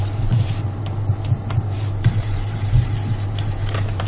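Steady low hum with scattered light clicks and taps through it.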